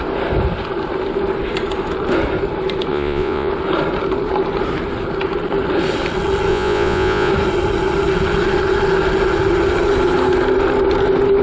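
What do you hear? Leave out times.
Gravel bike tyres rolling over a loose gravel road.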